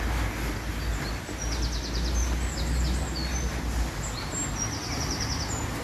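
Small birds chirping, with two quick trills of rapidly repeated high notes, over a steady outdoor hiss and a low rumble that stops about three and a half seconds in.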